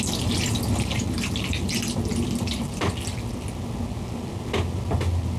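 Water poured from a drinking glass into a deep baking tray of vegetables and meat, splashing and trickling onto the food as liquid for a braise, with a few light clicks later on.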